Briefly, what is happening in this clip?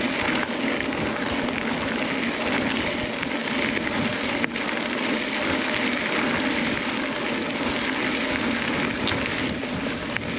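Steady rushing noise of a mountain bike being ridden along a trail: wind on the microphone mixed with the tyres rolling over the dirt.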